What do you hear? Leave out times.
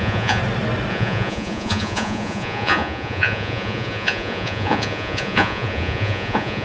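Glass noodles being stirred with wooden chopsticks in a pot of simmering soy-sauce glaze: a sizzling bubble with many short clicks and taps of the chopsticks against the pan, over a steady low hum.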